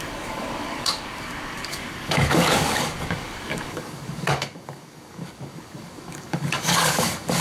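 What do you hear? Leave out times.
Hard plastic parts of a Play-Doh Perfect Twist Ice Cream playset rubbing and clicking as a cone dispenser and dish holder are snapped onto the toy's tower.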